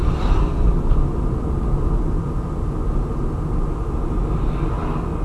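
Steady low road and engine rumble inside a moving car's cabin, with two brief whooshes as oncoming vehicles pass: about half a second in, and again near the end.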